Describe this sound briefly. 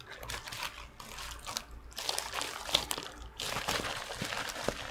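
Crinkling and rustling of a bubble-padded mailing envelope and bubble wrap being opened and unwrapped by hand, with many small crackles. There are short pauses.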